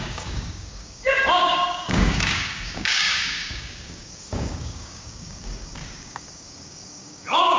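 Bare feet stamping and thudding on a wooden gym floor during a stage-combat sword drill, echoing in a large hall. Short, loud shouts from the fighters come about a second in and again near the end.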